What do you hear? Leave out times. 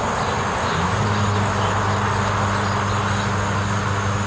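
Outdoor neighbourhood ambience.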